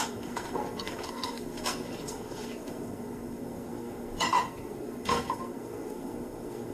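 Cutlery clinking against kitchen dishes and a metal pan as a knife and fork are used to butter a baked potato. It is a few light taps early on, then two louder metallic clanks about four and five seconds in that ring briefly. A steady low hum runs underneath.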